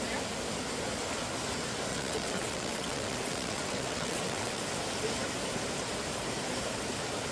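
Steady rushing of a shallow, fast-flowing stream: an even wash of water noise with no break.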